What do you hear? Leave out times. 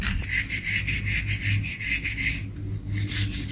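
Scrub pad rubbing back and forth in quick, repeated strokes on a steel cup, scouring off hard-water scale.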